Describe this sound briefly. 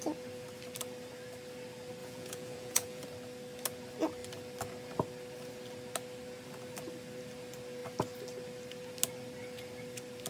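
Scattered light clicks and taps of stiff photocards being flipped through and shuffled in the hands, over a steady faint hum.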